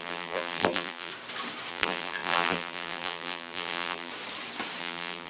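Plastic bubble wrap being handled and pulled off a box, a continuous crinkling and rustling with a few sharp clicks.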